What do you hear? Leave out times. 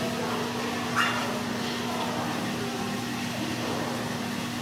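Steady low mechanical hum, like ventilation or pump machinery.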